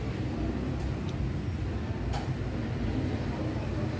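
Steady low rumble of street traffic, with a couple of faint clicks.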